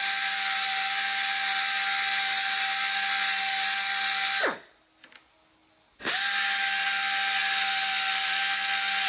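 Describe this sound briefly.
Narrow belt sander (belt file) grinding down the head of a steel bolt, running at a steady pitch with a hiss.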